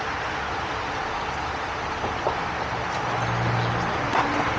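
Heavy tow truck's diesel engine running while its boom hydraulics lift, over a steady din of machinery. About three seconds in, a louder, steady low drone sets in, with a couple of faint knocks.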